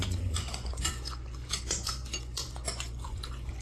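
Tableware at a meal: chopsticks, spoons and dishes clinking in scattered light clicks and taps, about a dozen over a few seconds, over a steady low hum.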